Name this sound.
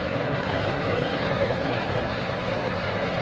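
flap gate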